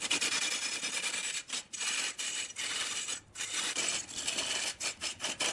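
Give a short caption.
A long-handled turning tool cuts into a large red-wood log spinning on a big wood lathe, making a loud continuous rasping scrape as chips are torn off.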